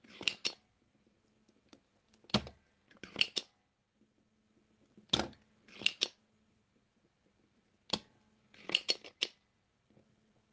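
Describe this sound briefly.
Spring-loaded desolder pump being cocked and fired again and again to suck melted solder off the switch pins of a mouse circuit board.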